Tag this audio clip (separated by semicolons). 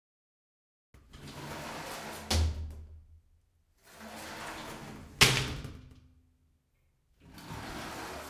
close; door; glass; open; plastic; rattle; shower; slam; slide